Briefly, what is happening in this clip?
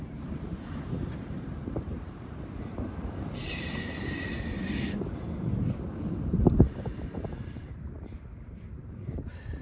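Wind buffeting the microphone, a low rumble that swells and fades in gusts.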